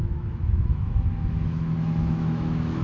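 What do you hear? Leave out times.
Porsche sports car engines running under acceleration.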